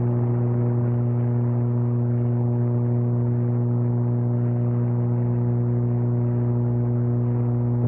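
Steady low electrical hum with a row of even overtones, unchanging throughout, on the broadcast commentary audio feed.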